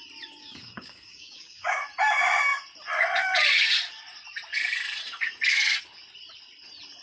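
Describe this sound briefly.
A shed full of caged Japanese quail chirping constantly in high, thin calls.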